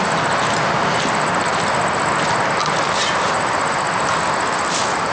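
Crickets trilling steadily at a high pitch over an even outdoor hiss, with a few faint clicks.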